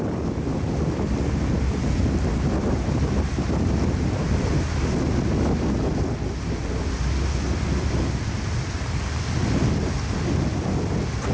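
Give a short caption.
Double-stack intermodal freight cars rolling past on a bridge: a steady, loud rumble of steel wheels on rail, mixed with wind buffeting the microphone.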